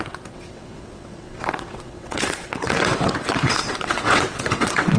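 Plastic jerky bag crinkling as it is handled: a few short crackles at first, a quiet pause, then dense irregular crinkling from about two seconds in.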